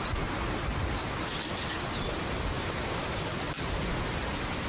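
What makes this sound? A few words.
go stones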